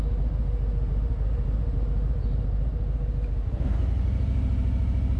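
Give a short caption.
Touring motorcycle's engine idling with a heavy low rumble.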